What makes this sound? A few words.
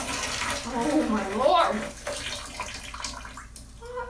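water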